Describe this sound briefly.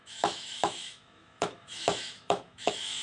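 Hand hammer striking metal fasteners into a sawmill's flat drive belt on a wooden plank: sharp, irregular taps, some of them ringing briefly.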